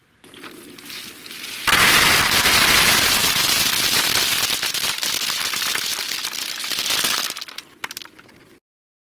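Hickory nuts poured from a cloth bag into a plastic mesh basket: a dense clatter of hard nuts hitting the basket and each other. It starts softly, runs loud for about five seconds, then thins to a few last separate clicks as the bag empties.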